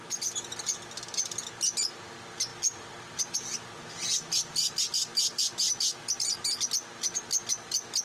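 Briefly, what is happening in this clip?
Lovebirds chirping.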